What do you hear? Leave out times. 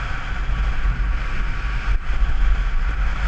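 Wind buffeting a GoPro's microphone, with skis hissing over packed snow on a fast downhill run.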